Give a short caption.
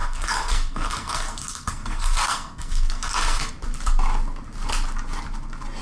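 Upper Deck hockey card packaging being torn open and crinkled, with cards handled and set down.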